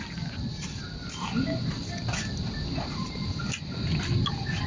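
A cat chewing and licking rice from a plastic tub, heard as scattered soft clicks and smacks, over a steady high-pitched insect drone.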